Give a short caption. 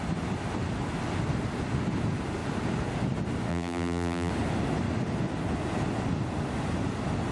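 Ocean surf breaking and washing over a rock shelf: a continuous, steady roar of moving water, heaviest in the low end, with no single standout crash.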